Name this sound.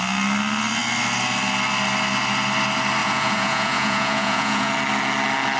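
aircraft engine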